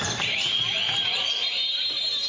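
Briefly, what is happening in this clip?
Basketball being played on a hardwood gym floor: the ball bouncing, sneakers squeaking on the court, and players and spectators calling out, all echoing in the hall.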